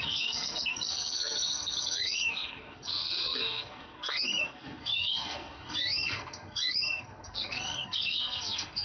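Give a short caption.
Caged finches singing, the goldfinch × canary hybrids and goldfinches kept here.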